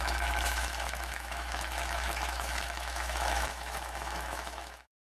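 Raw ground-beef meatballs sizzling and crackling vigorously in very hot soybean oil in a saucepan. The spatter eases a little before three and a half seconds in and then cuts off suddenly about four and a half seconds in.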